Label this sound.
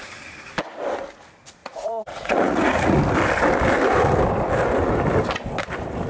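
skateboard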